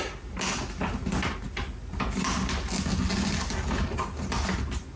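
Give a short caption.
Soft sounds of gift wrapping: wrapping paper rustling and crinkling in irregular bursts, with sharp taps and clicks between quieter stretches. A faint low hum sits underneath.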